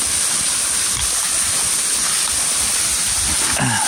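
Creek water running steadily over rocks, a continuous rushing hiss.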